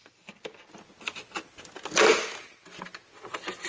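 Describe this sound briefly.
Plastic fuse box cover beside the battery being unlatched and lifted off.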